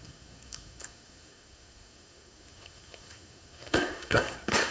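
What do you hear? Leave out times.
Slime and its plastic containers being handled.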